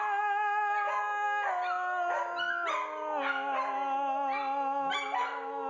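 Several pet dogs howling together in a chorus, their voices holding long notes and sliding between pitches, with a sharp yip near the end.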